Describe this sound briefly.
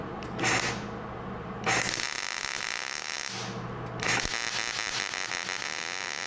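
MIG welder laying a rosette (plug) weld through a drilled hole into the sheet metal behind. It gives two runs of steady crackling sizzle.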